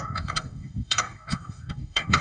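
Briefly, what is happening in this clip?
Ratchet wrench and spanner clicking and clinking on a bolt by the pulleys of a Gill Preet combine thresher as the fitting is tightened. There are many short, uneven metallic clicks, some ringing briefly, over a low rumble.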